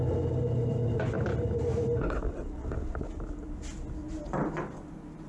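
Small benchtop bandsaw running with a steady hum, ending abruptly a little over one and a half seconds in. After that, a few light wooden knocks and clicks as a small wooden joiner block is handled and pressed into the joint where two sapele rails meet.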